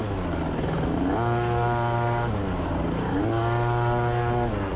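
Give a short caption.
A dirt bike engine ridden hard, revving up and falling back over and over as the throttle is opened and shut.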